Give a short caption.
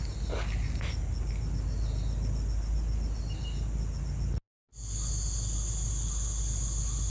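Insects droning in a steady, high-pitched chorus.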